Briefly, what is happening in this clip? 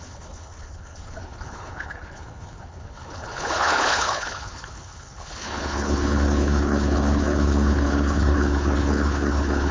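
Small waves washing over a stony shoreline.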